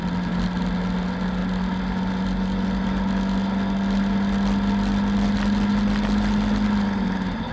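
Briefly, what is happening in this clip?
Lada 2109's four-cylinder petrol engine heard from inside the cabin, running hard at high revs under racing load.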